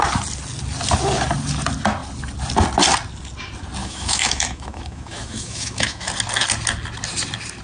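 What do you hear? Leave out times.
Plastic packaging being crinkled and torn open by gloved hands: soft rustling and a few clicks.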